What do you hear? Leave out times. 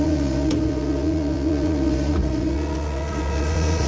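Tractor engine running at a steady speed while dragging a log chained under its rear hitch, with a steady hum and a low rumble throughout.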